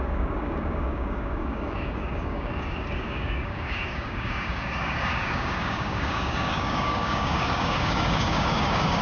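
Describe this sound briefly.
Jet airliner engines.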